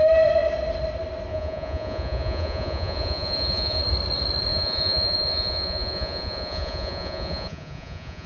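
The steam locomotive's whistle ends about half a second in. It gives way to a steady, high, single-pitched squeal of the coaches' wheels on the curve, which swells midway and stops abruptly near the end.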